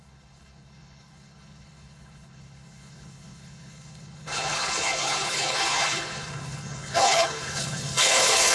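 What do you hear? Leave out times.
Diesel locomotive multi-chime air horns sounding in blasts: a long one, a short one and a long one, with the rumble of the passing train between them.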